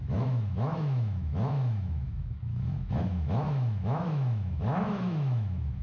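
Sport motorcycle engine, likely the Yamaha R1's inline-four, being revved in about eight quick throttle blips. Each blip rises and falls in pitch, and the engine idles between them.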